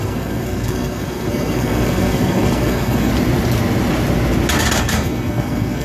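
Steady hiss of a home kitchen at the stove, with a quick cluster of sharp knocks of cookware being handled about four and a half seconds in.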